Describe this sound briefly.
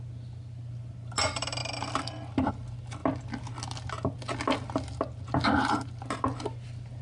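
A spoon stirring thick fluffy slime in a bowl, clinking and scraping against the bowl's side in irregular bursts.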